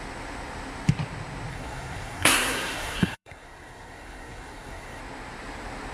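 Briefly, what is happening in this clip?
Two placekicks of a football off a kicking tee, each a sharp boot-on-ball thud that echoes in a large indoor hall.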